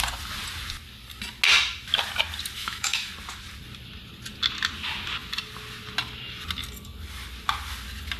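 Clicks, taps and light rattles of a small transistor radio being taken apart by hand: its batteries pulled out, its case opened and small screws undone with a screwdriver. The sharpest click comes about one and a half seconds in.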